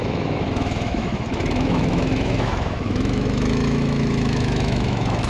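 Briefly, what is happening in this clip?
Snow Dog motorized snow tow's small engine running under load as it pulls along a snowy trail, its pitch rising and falling with the throttle, with a few abrupt changes in pitch and level.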